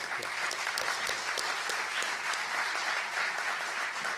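Audience applauding, with a few sharper single claps close by during the first couple of seconds.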